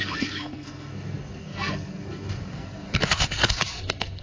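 A hooked fish splashing and thrashing at the surface beside a seawall, a quick run of sharp splashes about three seconds in, over a steady low hum.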